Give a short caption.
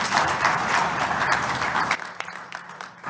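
Congregation applauding.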